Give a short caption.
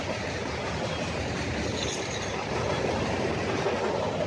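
Loaded Herzog HZGX freight cars rolling steadily past close by, a continuous rumble of wheels on rail with clickety-clack over the rail joints.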